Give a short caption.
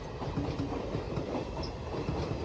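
WDP-4D diesel locomotive's EMD two-stroke engine passing close by.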